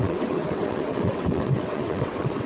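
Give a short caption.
Steady background noise with a faint steady hum and scattered soft low thumps.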